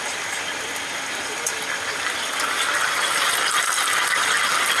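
Catfish pieces frying in oil in a wok on a gas stove: a steady sizzling hiss that swells about halfway through, with a few small pops.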